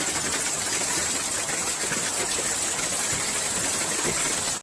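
Heavy rain pouring down in a dense, steady hiss that cuts off abruptly near the end.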